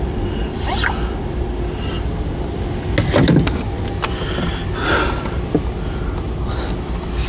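Low steady rumble inside a car cabin, with a quick run of three sharp clicks about halfway through and a few fainter single clicks.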